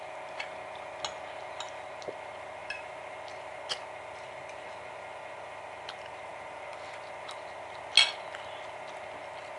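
Eating at a plate: a scattering of small clicks from a metal fork on the plate and in the mouth, with one sharper clink about seven and a half seconds in, over a steady background hum.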